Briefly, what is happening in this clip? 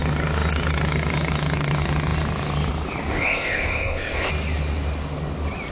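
Longtail boat engine running steadily under way, a low hum over the rush of water and wind.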